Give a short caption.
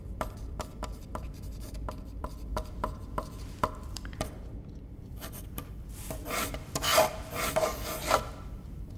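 A pencil writing on paper: short, irregular strokes and taps.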